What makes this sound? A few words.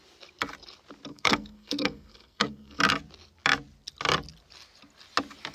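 cutlery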